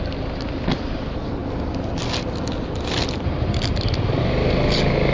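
A sharp click about half a second in, then scraping and crinkling as the straps and plastic cover on an e-bike's rear cargo rack are undone. Near the end a vehicle engine hum swells and fades.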